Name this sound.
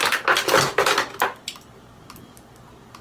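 packaging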